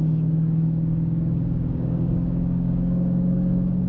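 Dodge Challenger 6.4's HEMI V8 exhaust, through Flowmaster Super 10 mufflers, heard from inside the cabin at highway cruising speed. It is a steady low drone with road noise under it.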